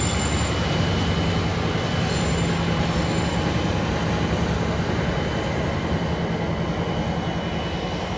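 Pacific National 81 class diesel-electric locomotive 8102, with its EMD two-stroke V12 engine, hauling container wagons away. A steady low engine drone fades slowly, with a faint high wheel squeal from the wagons.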